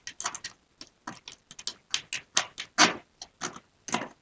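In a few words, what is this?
plastic screws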